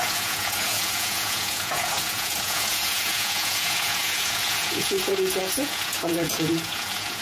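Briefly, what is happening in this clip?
Sliced potatoes sizzling in hot oil in a metal kadhai over a high gas flame. A metal spatula scrapes and clicks against the pan as the potatoes are turned over.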